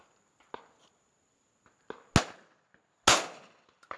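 Two shotgun shots about a second apart, sharp and loud, the second trailing off in a longer echo.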